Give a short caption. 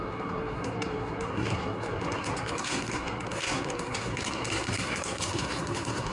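Plastic biscuit wrapper crinkling and crackling as hands fold and flatten it.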